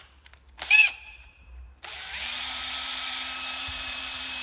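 Hitachi DS13DV2 12V cordless drill driver running with no load. A short trigger blip comes about a second in. About two seconds in the motor spins up and runs at a steady whine.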